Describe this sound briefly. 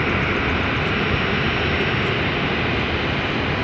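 Boeing 737 Classic's CFM56-3 turbofan engines: a steady jet rumble and hiss that grows gradually louder as the aircraft draws nearer.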